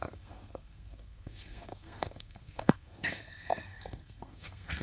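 Springer spaniel mother licking and cleaning a newborn puppy: soft, irregular wet licks and mouth smacks, the sharpest click about three seconds in, followed by a brief high squeak.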